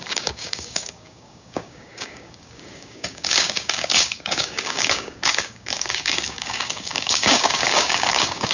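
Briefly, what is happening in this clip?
A trading-card pack wrapper crinkling and tearing as it is opened, with cards being handled.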